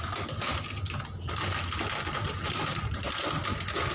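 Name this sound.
plastic packet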